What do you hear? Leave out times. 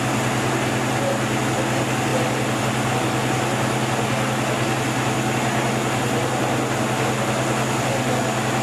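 Van de Graaff generator running, its electric motor and belt giving a steady, even hum.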